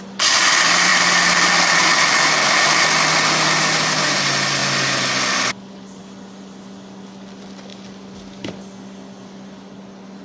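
Electric blender with a small grinding jar, grinding roasted cashew nuts to a powder for about five seconds and then switched off. Its motor note sinks slightly as it runs. A steady low hum remains afterwards, with a single knock near the end.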